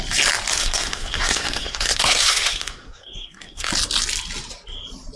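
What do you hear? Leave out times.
Foil trading-card pack wrappers crinkling and rustling as they are handled and the cards are slid out.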